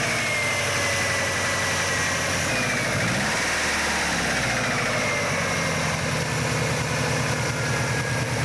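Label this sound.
car engine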